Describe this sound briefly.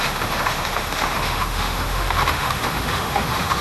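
Hooves of a string of mules clopping on a rocky dirt trail as they walk: many short, uneven steps.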